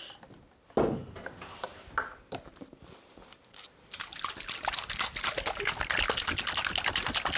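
Vinaigrette shaken hard in a salad dressing shaker: a rapid, rhythmic sloshing rattle through the second half, as the oil is shaken in to emulsify. Before it comes a sharp knock about half a second in, then small handling sounds.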